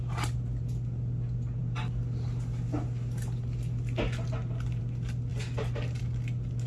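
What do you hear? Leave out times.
Cardboard box packaging being opened and handled by hand: scattered short rustles, scrapes and light taps, over a steady low hum.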